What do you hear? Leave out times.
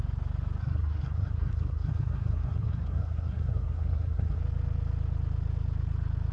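Old farm tractor engine running steadily, heard up close.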